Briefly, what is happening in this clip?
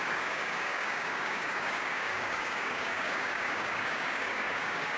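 Concert-hall audience applauding.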